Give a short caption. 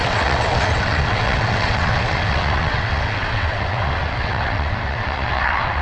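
Rolls-Royce Trent turbofans of a twin-engine Boeing 777 airliner running at takeoff thrust during the takeoff roll.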